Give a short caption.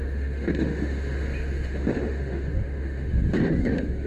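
Steady low drone of a running engine, a fire engine's pump, under the rush of a hose stream on burned wall framing. A few knocks and clatters of burned debris break through.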